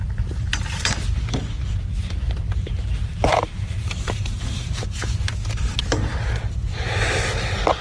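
Rustling and plastic handling noise as a half-face respirator is pulled on and its straps fitted over the head, with two sharp knocks, one about three seconds in and one near the end, over a steady low rumble.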